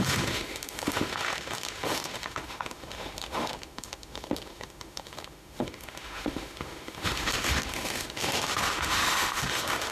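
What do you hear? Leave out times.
Clear plastic bags crinkling and rustling as they are handled.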